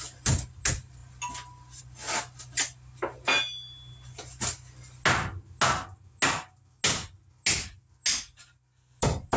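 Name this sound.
hammer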